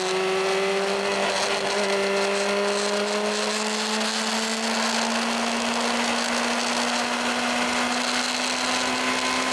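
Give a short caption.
Suzuki GSX-R750 K5's inline-four engine heard onboard at speed.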